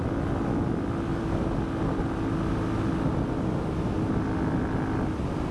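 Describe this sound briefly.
Royal Enfield 650 parallel-twin motorcycle engine under way, its pitch rising steadily as the bike accelerates.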